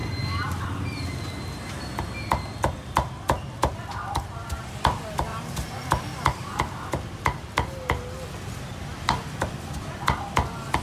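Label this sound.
cleaver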